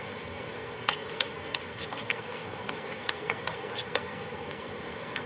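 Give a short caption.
Garlic sauce simmering in a pan.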